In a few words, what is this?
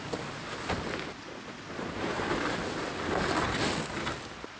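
cat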